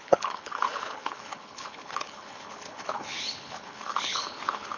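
Puppies at play: a few short, high yips in the first half-second, then quieter scuffling and small play noises.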